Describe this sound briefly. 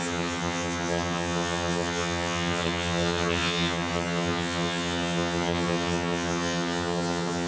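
AgustaWestland AW101 Merlin helicopter running steadily: a low, even rotor and engine drone with a thin high turbine whine on top.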